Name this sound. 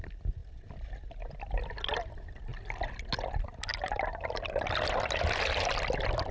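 water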